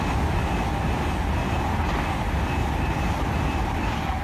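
Great Western Railway Class 802 bi-mode train passing through at speed: a loud, steady rush of wheels on rail and air, with a faint high whine on and off, beginning to die away near the end as the last coaches go by.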